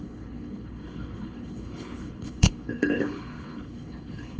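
Steel flywheel clinking and knocking against the engine's crankshaft flange and adapter plate as it is fitted by hand, with one sharp knock and a short metallic ring about halfway through. A steady low hum starts near the end.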